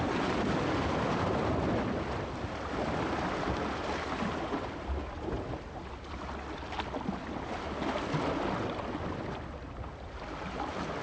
漂流木公園, Xinwu Dist., Taoyuan City - High tide time and Wave block
at the seaside, Waves, High tide time, Wave block
Zoom H2n MS+XY